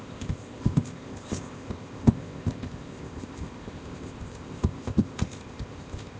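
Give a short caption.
Scattered soft taps and rustles from a tiny Poodle–Chihuahua mix puppy pawing and nibbling at a hand on a cloth-covered floor, over a steady low room hum.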